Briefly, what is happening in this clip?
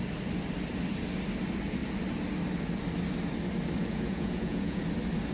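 Shinkansen train running along the platform.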